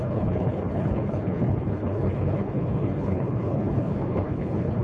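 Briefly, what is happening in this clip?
Jet airliner cabin in cruise flight: a steady rumble of engine and airflow noise, with a few faint ticks.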